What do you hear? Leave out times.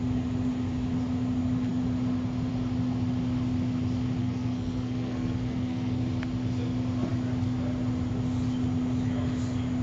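Steady hum inside a stationary Siemens S70 light rail car, a constant low tone over an even airy noise, like the car's ventilation and onboard equipment running.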